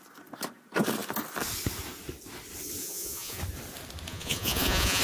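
Handling noise as a metal cotter pin is worked into the calf-extension bracket of a massage chair: a few light clicks, then rustling and scraping of the chair's upholstery that grows louder about four and a half seconds in.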